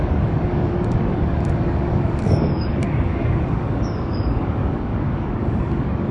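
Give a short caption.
Steady highway traffic noise, a constant rumble and hiss of passing vehicles.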